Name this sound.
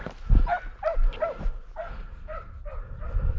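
hound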